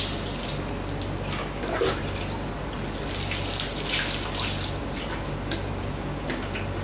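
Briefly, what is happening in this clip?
Water scooped from a plastic bucket and poured and splashed over a person.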